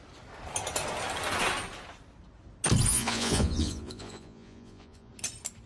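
A single loud shot from a silenced shotgun about three seconds in, followed by about a second of clattering, with a few sharp clicks near the end. Before the shot a hiss swells and fades.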